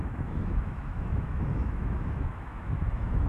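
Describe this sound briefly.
Outdoor town street ambience: an uneven low rumble of traffic and wind on the microphone.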